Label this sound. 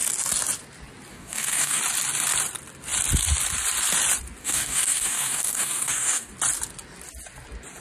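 dry leaves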